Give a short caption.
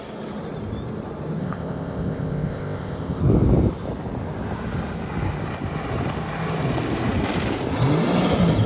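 Powerboat engine running hard, its pitch repeatedly rising and falling as the revs change.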